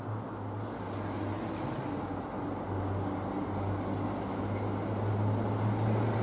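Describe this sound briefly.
Class 47 diesel locomotive 47501 running light engine, its Sulzer V12 diesel giving a steady low drone.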